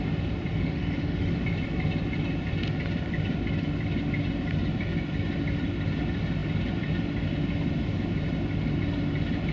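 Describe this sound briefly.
Sulzer diesel engine of a CFR 060-DA (LDE2100) diesel-electric locomotive running steadily during shunting, a constant low hum.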